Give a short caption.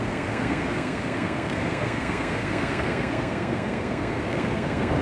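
Heavy monsoon rain pouring down in a steady, dense hiss.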